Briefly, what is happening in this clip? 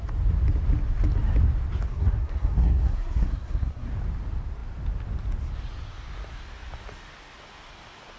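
Wind buffeting the camera microphone.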